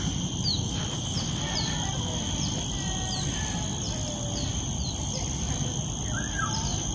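Outdoor garden ambience: a bird gives a short falling chirp about once a second over a steady, high, multi-tone drone of insects, with a low background rumble underneath.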